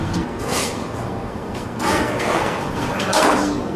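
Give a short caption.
Background food-stall noise.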